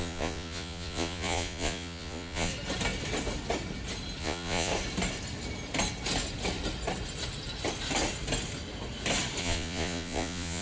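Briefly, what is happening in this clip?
Pakistan Railways passenger coaches rolling past, their wheels clacking in a quick, uneven run over rail joints above a steady rumble, with some wheel squeal as the train slows to stop at the station.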